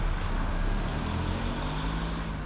Rijeka, Croatia - Drenova Parking
Sony PCM-D50 wide
9 July